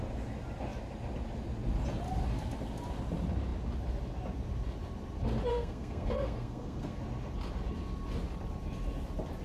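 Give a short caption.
JR West 105 series electric train heard from inside its motor car while running, with steady rumble from wheels and motors and scattered clicks from the track. The noise eases off gradually, as the train slows for the next station.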